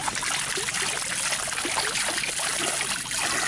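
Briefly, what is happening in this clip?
Steady running water, a continuous trickling and splashing.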